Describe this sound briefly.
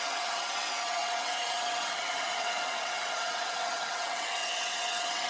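Handheld hair dryer running steadily, blowing air over a wet corgi puppy's coat: a constant rush of air with a steady whine from the motor.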